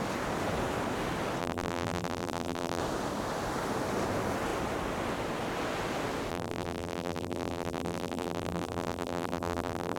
Big waves, sound of the waves
Zoom H4n+Rode NT4(soundmap 20120711-12 )